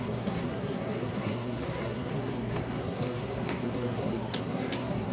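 Hands kneading a ball of dough on a stone countertop: faint, irregular soft pats and scuffs of the dough pressed and turned against the stone, over a steady low hum.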